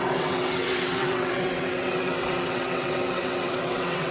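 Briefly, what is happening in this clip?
Vacuum cleaner running steadily, a constant motor hum and whine over a rush of air as its floor head is worked over carpet.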